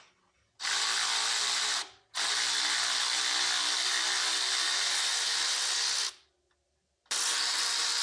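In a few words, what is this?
cordless ratchet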